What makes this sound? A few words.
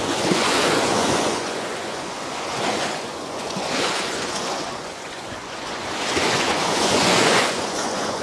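sea waves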